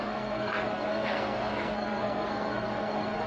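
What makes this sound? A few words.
hum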